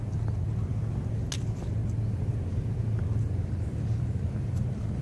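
Low, steady engine rumble with a humming note, and a single sharp click a little under one and a half seconds in.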